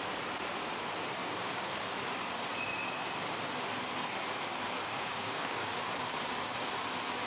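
A steady, loud rushing hiss that does not change.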